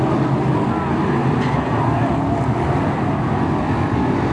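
Several BriSCA F1 stock cars' V8 engines running hard together at racing speed, a loud and steady mass of engine noise.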